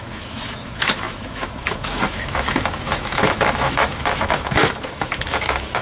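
Plastic door-pocket lid of a Mercedes R129 door panel being pressed and worked into place by hand: an irregular string of clicks, knocks and light scrapes of plastic against the panel.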